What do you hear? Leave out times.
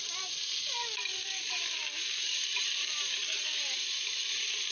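Raw chicken frying in hot ghee and onions in a clay pot over a wood fire.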